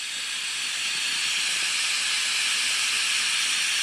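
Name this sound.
steam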